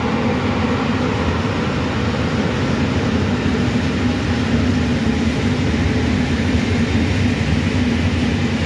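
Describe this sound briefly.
Freight train passing.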